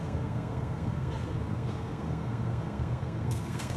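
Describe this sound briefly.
Stick (shielded metal arc) welding: a steady low shop rumble.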